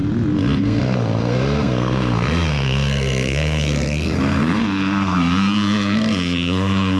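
Dirt bike engines revving hard, their pitch climbing and falling again and again as the riders accelerate and shift around the track. The sound dips briefly near the end.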